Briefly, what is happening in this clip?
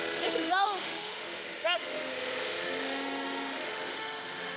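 Upright vacuum cleaner motor running steadily, its hum shifting in pitch a few times, while a baby makes short squeals and coos over it now and then.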